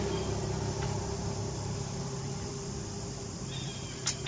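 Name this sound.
vehicle engine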